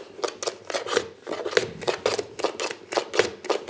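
Hand plane taking quick short strokes, about four a second, across the mitred ends of two spalted beech box sides held in a 45-degree mitre shooting jig, trimming them to the same length.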